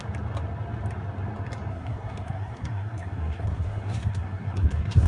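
Plastic spoon stirring a thick coconut-milk dessert in a stainless steel pot, with scattered light clicks and scrapes of the spoon against the pot over a steady low hum.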